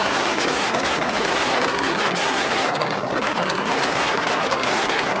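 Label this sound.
wind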